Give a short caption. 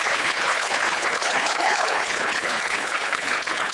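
The last piano chord dies away.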